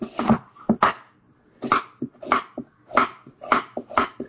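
Chef's knife cutting through an onion and knocking on a wooden chopping board: a steady series of sharp knocks, about two a second.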